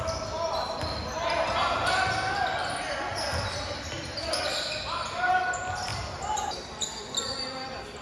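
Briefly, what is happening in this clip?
Basketball game sounds in a large gymnasium: a ball dribbling on the hardwood court, mixed with voices of players and spectators calling and talking.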